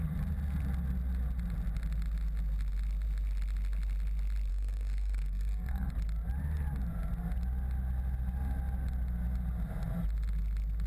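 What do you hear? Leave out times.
Motorcycle engine running under the rider.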